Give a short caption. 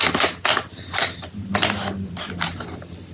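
Airsoft rifle's charging handle being worked by hand.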